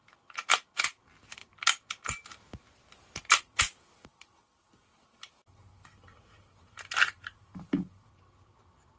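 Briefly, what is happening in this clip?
Sharp mechanical clicks and clacks from a Sig Sauer P365 air pistol being worked by hand and field-stripped, the slide and parts snapping.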